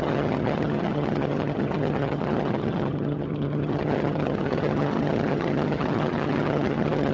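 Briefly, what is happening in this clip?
Loud, steady roar of freefall wind blasting over a skydiver's camera microphone.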